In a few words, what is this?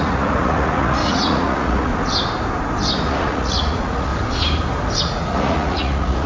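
bird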